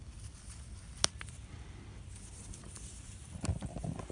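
Wild mint being picked by hand: a single sharp snap of a stem about a second in, then a cluster of leafy rustles and small crackles near the end, over a low steady rumble.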